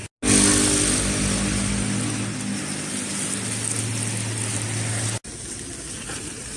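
A vehicle engine running close by, a steady hum under a loud hiss of street noise. It stops abruptly with a cut about five seconds in, and quieter steady street noise follows.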